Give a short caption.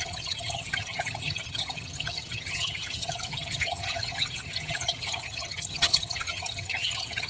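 Small stone waterfall of a bird pond trickling steadily over stacked flat rocks into a shallow pebble pool, with a few sharper drips and splashes now and then.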